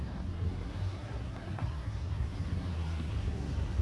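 Motor scooters running along a street, heard as a steady low engine rumble.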